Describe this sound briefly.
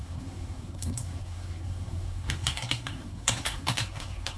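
Typing on a computer keyboard: short runs of keystrokes with pauses between them.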